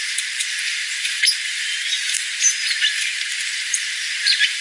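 Scrub-jay foraging on gravel strewn with birdseed: scattered light clicks and ticks of its bill and feet on seeds and stones, the sharpest about a third of the way in, with a few faint high chirps. The audio is cut below about 1.8 kHz, so it sounds thin and hissy.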